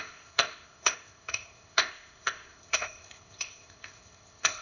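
A utensil clicking against a small bowl about twice a second while roasted garlic is mashed with olive oil into a paste; the last clicks come further apart.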